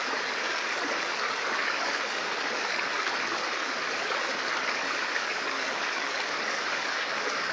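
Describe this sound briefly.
Whitewater river rapids rushing over and around rocks: a steady, even rush of water with no breaks or changes.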